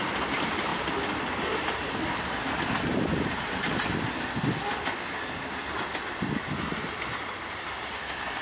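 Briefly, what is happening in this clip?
Freight train of covered hopper cars rolling away down the track, its wheel noise slowly fading, with scattered clicks of wheels over the rail.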